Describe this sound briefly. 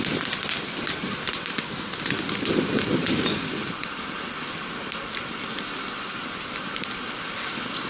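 Wood fire burning in a pit dug into the ground, crackling with sharp, irregular pops.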